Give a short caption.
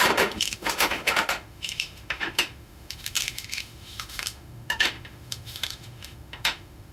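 Plastic diamond-painting drill pens clicking and clattering together as they are lifted out of a wooden box and handled, with plastic bags rustling, in scattered bursts with quiet gaps.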